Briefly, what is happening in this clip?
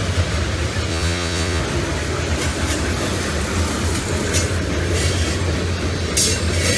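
Freight train of covered hoppers and tank cars rolling past, a steady rumble of steel wheels on rail with clicks over the rail joints.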